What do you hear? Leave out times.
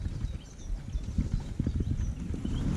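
Brown trout being released by hand into a shallow river.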